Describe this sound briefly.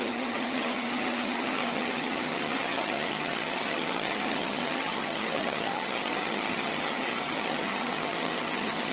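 Commercial salad and vegetable washer running: water churning and bubbling in its stainless-steel tank over a steady machine hum.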